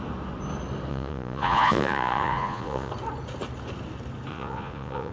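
Two cars colliding at an intersection: a short screech and a loud crash of impact about one and a half seconds in, fading over a second or so, over a steady low traffic hum. The sound cuts off abruptly near the end.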